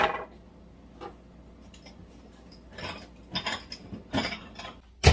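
A jar and other kitchen things being handled on a granite countertop: a sharp clack about a quarter second in, a run of small clicks and knocks a little past the middle, and a heavy thump near the end, the loudest of them.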